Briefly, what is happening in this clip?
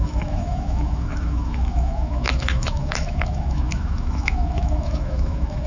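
Prairie dog crunching a hard biscuit treat: sharp crunchy bites in clusters.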